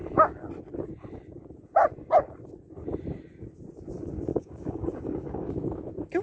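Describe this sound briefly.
Dog barking and whining in play.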